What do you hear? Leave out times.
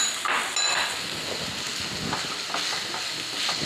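Chopped onions, garlic and green chillies sizzling in a non-stick frying pan as a wooden spatula stirs and scrapes them in short strokes.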